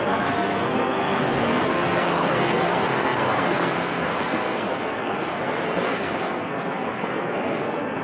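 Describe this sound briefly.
Steady rush of a shallow river running over rocks and stones.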